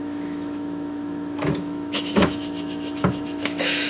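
A steady electrical hum from an appliance motor, under three knocks and scrapes on a wooden cupboard as a cat moves about inside it, the loudest about halfway through, then a short rustle near the end.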